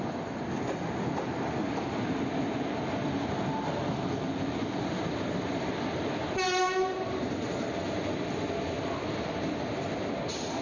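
An express train rolling steadily into the platform close by. A little past the middle comes one short blast of an electric locomotive's horn as the locomotive passes, and the coaches roll on after it.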